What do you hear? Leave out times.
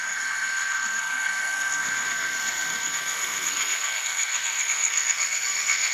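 Sound decoder in an N scale Bachmann Dash 8-40CW model locomotive playing diesel engine sound through its tiny speaker as the model runs past.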